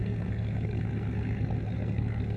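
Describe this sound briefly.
V8 engine idling steadily through an aftermarket sport exhaust, a loud even burble with no revs.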